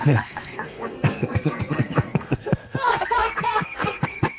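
Men laughing hard together, breaking into a quick run of high-pitched hoots about three seconds in.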